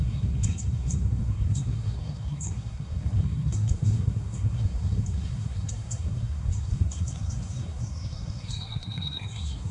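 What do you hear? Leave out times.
Small birds chirping and calling now and then.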